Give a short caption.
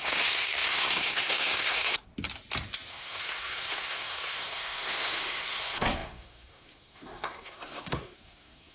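Close handling sounds: crinkling and rustling with scattered small clicks and knocks.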